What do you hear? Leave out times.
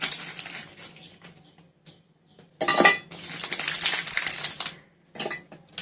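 Bourbon biscuits dropped by hand into a stainless steel mixer-grinder jar, clattering and clicking against the steel walls and blade in several short spells with pauses between them.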